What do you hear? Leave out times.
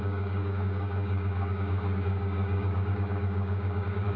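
DJI Phantom quadcopter's motors and propellers humming steadily, as picked up by the camera mounted on the drone itself.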